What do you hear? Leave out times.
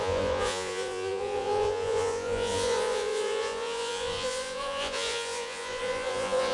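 Engines of several single-seater formula racing cars running hard, their notes repeatedly climbing through upshifts and dropping again as the cars pass and move away around the circuit, several engines overlapping.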